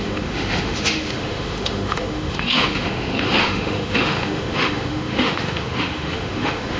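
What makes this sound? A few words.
chewing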